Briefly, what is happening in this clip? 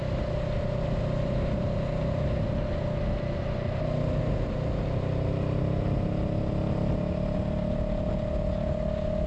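Honda Rebel 500's parallel-twin engine running at a steady cruise, heard from the rider's seat over road and wind noise. Its pitch rises and falls slightly with small throttle changes.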